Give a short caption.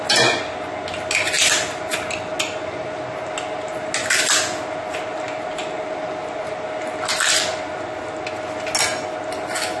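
Metal garlic press crushing garlic cloves over a stainless steel bowl.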